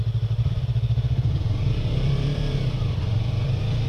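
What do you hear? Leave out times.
Sport motorcycle engine running at low speed. Its revs rise and fall several times as the throttle is opened and closed while the bike crawls along.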